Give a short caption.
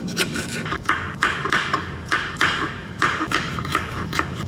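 Kitchen knife chopping bell pepper on a cutting board.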